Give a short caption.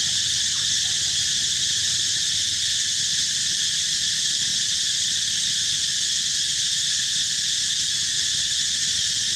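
Steady, loud chorus of insects: a continuous high-pitched buzz that holds unchanged throughout.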